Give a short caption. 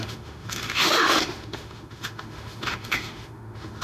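Green corn husks being torn and stripped off ears of corn by hand, in short sharp rips.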